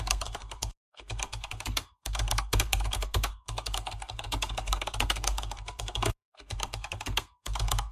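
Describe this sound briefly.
Fast, steady typing on a laptop keyboard, keys struck with long acrylic fingernails, broken several times by short silent pauses.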